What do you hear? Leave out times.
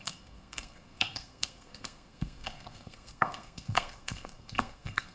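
Spatula stirring and folding soft cream cheese mixture in a glass bowl.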